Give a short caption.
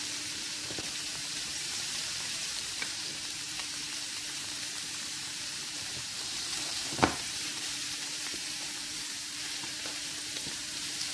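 Potato slices and broccoli sizzling in olive oil in a nonstick frying pan, a steady hiss as they are stirred with a silicone spatula.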